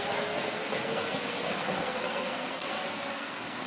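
Two-car electric tram running along its track and moving away, its rolling noise carrying a thin whine that rises slightly in pitch and dies out a little after three seconds in.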